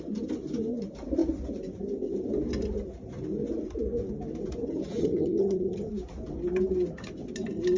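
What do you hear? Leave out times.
Several racing pigeons cooing, their low rolling coos overlapping one another, with a few sharp taps among them.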